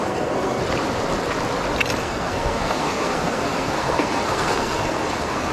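Steady rushing of a mountain river's flowing water, with a few faint short clicks.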